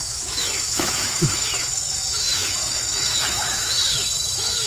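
Young poultry peeping repeatedly, each call rising and falling in pitch, over a steady high drone of insects.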